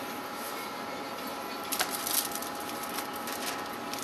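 Short clusters of crackling, rustling clicks, three times, over a steady background hum that carries two faint held tones.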